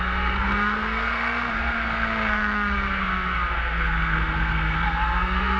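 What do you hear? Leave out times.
Motorcycle engine on the move.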